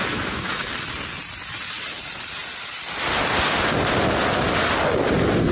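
Compressed-air blow gun blowing a steady jet of air over hydraulic hoses and fittings to clear off sawdust. The hiss runs without a break and grows louder in the second half.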